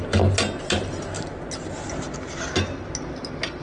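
Stainless-steel mixer-grinder jar clinking and knocking against a steel mixing bowl as ground paste is scraped out of it by hand: a few clinks in the first second, then single ones later on.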